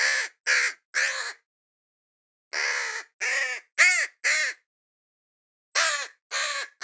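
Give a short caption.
Crow cawing: short calls come in series of two to five.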